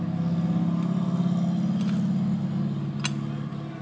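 A motor vehicle's engine running close by, a steady low hum that fades away near the end, with a sharp click about three seconds in.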